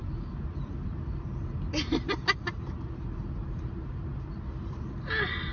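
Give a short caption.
Steady low rumble of a car idling, heard from inside the cabin.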